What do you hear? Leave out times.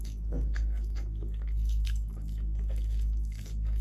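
Close-miked chewing of mouthfuls of vegetable biryani and cauliflower curry eaten by hand.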